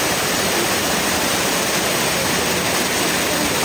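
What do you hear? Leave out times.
Steady rushing of Amicalola Falls, water running and splashing over rock slabs at the head of the waterfall.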